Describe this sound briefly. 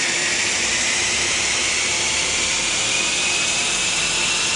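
2020 Ford Explorer ST's twin-turbo 3.0-litre V6 under full load on an all-wheel-drive chassis dyno, a wide-open-throttle power run. The noise of engine and rollers holds steady while a whine rises slowly in pitch as the revs climb.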